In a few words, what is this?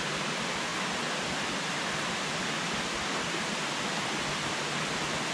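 stream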